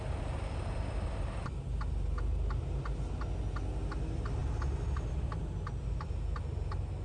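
Semi truck's diesel engine running low and steady as the truck creeps forward, with the cab's turn-signal indicator clicking about three times a second from about one and a half seconds in.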